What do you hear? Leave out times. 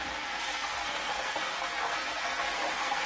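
Breaded chicken pieces deep-frying in a pan of hot oil: a steady, dense sizzle of bubbling oil, with an occasional light click of tongs turning the pieces.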